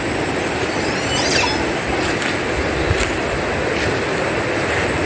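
Steady outdoor rushing noise with a brief high chirp about one and a half seconds in; the sound cuts off abruptly shortly before the end.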